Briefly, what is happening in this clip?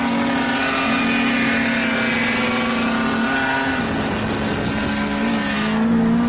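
A drift car's engine revving hard, its pitch rising and dipping repeatedly with the throttle.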